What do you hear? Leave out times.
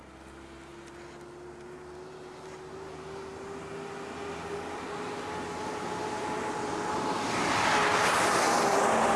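Concrete mixer truck driving past on the road.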